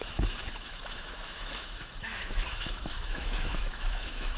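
River water splashing and lapping close to the camera, with scattered small knocks and a steady low rumble.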